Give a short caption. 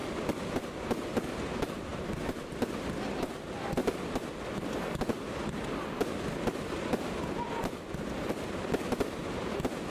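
Aerial fireworks display in a dense, continuous barrage.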